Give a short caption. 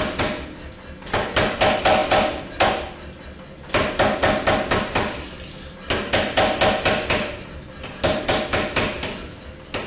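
Pneumatic power hammer striking a hot steel billet in short runs of rapid blows.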